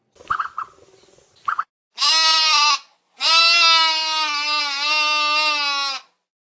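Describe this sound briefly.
Animal calls cut one after another.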